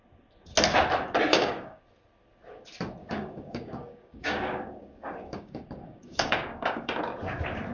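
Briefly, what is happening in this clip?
Foosball table in play: an irregular run of sharp knocks and thunks as the ball is struck by the rod-mounted plastic players and the rods are worked, with brief lulls between rallies.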